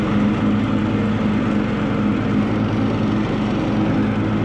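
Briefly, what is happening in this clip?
Cub Cadet 1320 hydrostatic riding lawn tractor with its 12.5-horsepower replacement engine running steadily as it drives across grass, with the mowing deck engaged and clearly audible.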